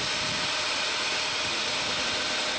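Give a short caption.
An electric drill on the flywheel nut spins a 1963 Johnson 5½ hp two-stroke outboard over.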